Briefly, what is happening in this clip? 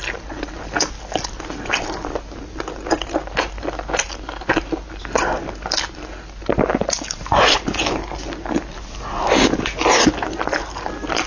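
Close-up eating sounds: biting into and chewing a crusty baked bun dipped in white cream, with irregular crisp crunches and wet mouth sounds.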